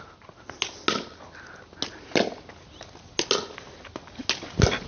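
Pickleball dink rally: paddles striking the plastic ball, with the ball bouncing on the tiled court in between. A string of sharp pops roughly a second apart, some in quick pairs.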